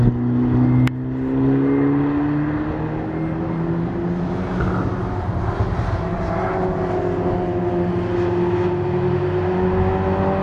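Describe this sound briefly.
Race car engine running hard around a circuit. The pitch climbs and drops again and again as the car accelerates, shifts gear and lifts off for corners.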